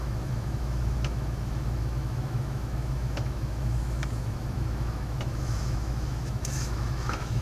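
Steady rain in a thunderstorm, with a constant low rumble underneath and a handful of sharp ticks, about six, of drops landing on a hard surface.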